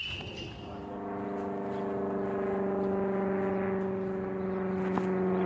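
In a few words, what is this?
baseball bat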